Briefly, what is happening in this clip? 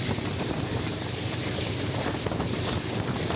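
Diesel locomotive working a freight train up a gradient, heard from its cab window: a steady low engine rumble under heavy wind buffeting on the microphone.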